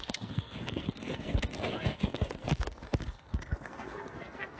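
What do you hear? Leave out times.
Handling noise from a phone camera in a waterproof bag.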